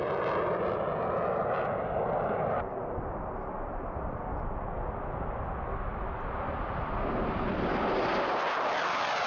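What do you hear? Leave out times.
RAF Eurofighter Typhoon FGR4 fighters, each with twin Eurojet EJ200 turbofan engines, taking off at full power.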